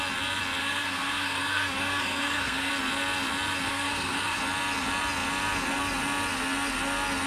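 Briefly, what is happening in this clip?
LEGO electric motor and Technic gear train running a model cakewalk ride: a steady whir whose pitch wavers up and down in a quick, even cycle as the mechanism turns.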